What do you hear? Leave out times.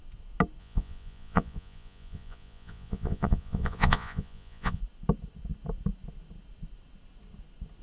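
Corgi puppy playing tug with a plush puppet on a wooden floor: irregular clicks and taps of claws and toy on the floorboards, over low thumps and rumble of the scuffle.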